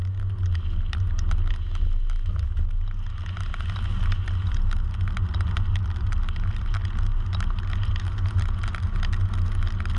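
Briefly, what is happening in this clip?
A car driving on a rain-soaked road, heard from outside the car by its front wheel.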